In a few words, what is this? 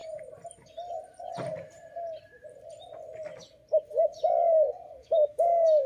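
dove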